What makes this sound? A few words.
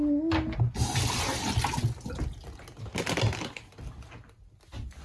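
water tap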